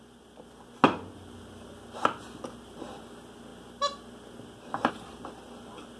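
A wooden mouse-in-a-box gag box being pawed and handled by a capuchin monkey gives a series of sharp, separate wooden knocks and clicks, the loudest about half a second in. A brief rapid rattling squeak comes about three and a half seconds in.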